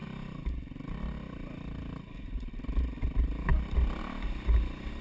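Dirt bike engine running, its revs rising and falling as the bike rides into muddy water, with low rumbling buffets on the helmet-mounted microphone and a sharp click a little after halfway.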